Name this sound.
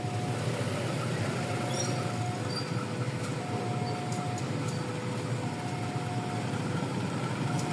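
level crossing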